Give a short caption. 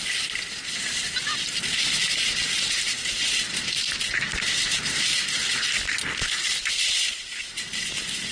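Skis scraping and hissing over packed snow on a downhill run, the noise swelling and easing with the turns, with scattered sharp clicks.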